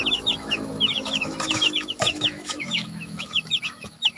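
A brooder full of broiler chicks peeping, many short high chirps overlapping without pause, over a low steady hum.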